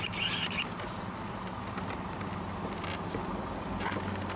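A key turning in a motorbike's rear seat lock, with a few light clicks and scrapes of the seat being handled, over a steady low hum.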